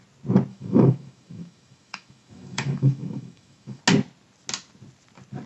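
Snap clips of a Lenovo Ideapad 1i laptop's plastic bottom cover popping loose one after another as it is pried off. Six or seven sharp, irregularly spaced clicks, with soft handling rustle between them.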